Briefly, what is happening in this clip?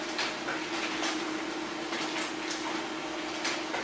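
HP LaserJet Pro M402d laser printer running a continuous two-sided print job: a steady motor hum with a constant stream of sharp clicks and clatter as sheets feed through.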